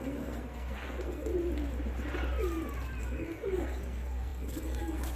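Domestic pigeons cooing: a string of low coos, each note curving down in pitch, about one a second.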